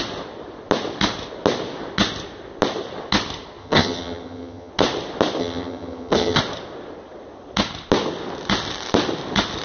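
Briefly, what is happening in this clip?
A 300-shot firework cake firing aerial shells in quick succession.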